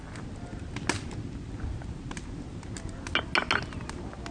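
Metal spoon scraping and clinking against metal as tomato sauce is spread in a metal pan and scooped from a tin can. There is a light clink about half a second in, a quick run of three sharp clinks about three seconds in, and one more near the end.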